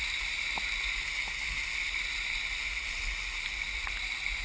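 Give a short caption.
Steady rushing of a small waterfall spilling down the rock face close by.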